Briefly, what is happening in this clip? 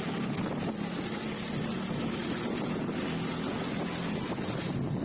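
Motorcycle engine running steadily under way, with wind buffeting the microphone.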